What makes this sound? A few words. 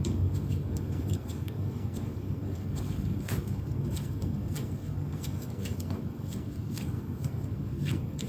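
footsteps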